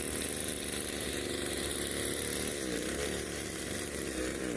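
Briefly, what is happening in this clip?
Petrol string trimmer (brushcutter) engine running at working speed while cutting. Its pitch dips briefly and picks back up several times.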